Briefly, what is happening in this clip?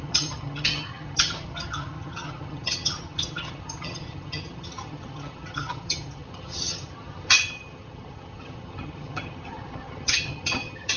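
Metal spoon and chopsticks clicking and scraping against ceramic bowls as rice is stirred and food picked up: scattered light clicks, irregular, a few at a time. A steady faint hum and high whine run underneath.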